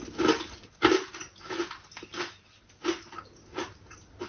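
A person chewing crunchy barbecue beef flavoured potato hoop crisps: a string of faint, uneven crunches, about two a second.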